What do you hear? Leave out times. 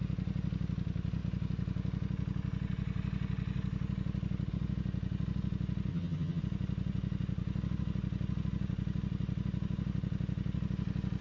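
Aprilia RS660's parallel-twin engine idling steadily through an aftermarket Mivv exhaust: a loud, even low pulsing with no revs.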